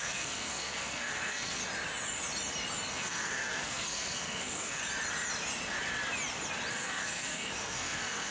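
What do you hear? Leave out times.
Diced onions sizzling in oil in a stainless steel pot, a steady sizzle full of fine crackles.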